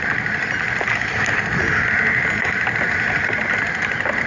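Steady rushing noise of moving along with a bicycle, picked up by a handheld phone mic, with two short sharp clicks.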